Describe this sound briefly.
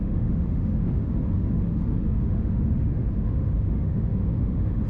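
Airbus A319 cabin noise on final approach: a steady rumble of engines and airflow.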